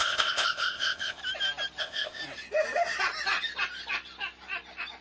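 A person laughing: a long run of quick, high-pitched laughs.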